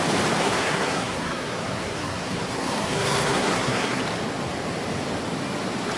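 A soft, even rushing noise like surf, swelling near the start and again around the middle.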